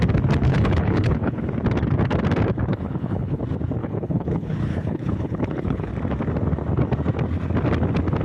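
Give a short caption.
Wind buffeting the microphone of a Yamaha Lander 250 motorcycle on the move, loud and unsteady, with road and engine noise underneath.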